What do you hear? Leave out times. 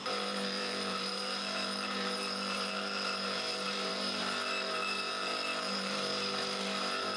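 Tool and cutter grinder's motor and cup wheel running with a steady whine while a high-speed-steel parting-off tool is ground against the wheel, moved back and forth to regrind its chipped corner.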